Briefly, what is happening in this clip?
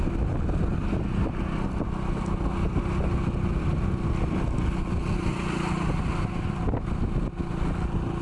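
Engine of a moving road vehicle running at a steady cruising speed, heard from on board: a continuous even drone with road noise.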